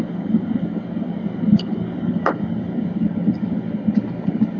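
Soldering fume-extractor fan running with a steady low hum. A faint tick comes just under two seconds in and a sharper click about half a second later.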